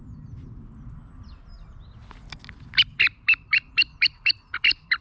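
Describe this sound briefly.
A bird calling.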